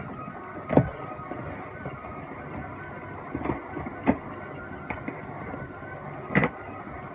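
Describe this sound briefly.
Cardboard shipping box handled and turned over on a wooden table: a handful of short knocks and taps.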